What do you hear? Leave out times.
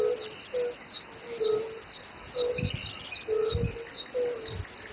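A chorus of European fire-bellied toads calling from a pond.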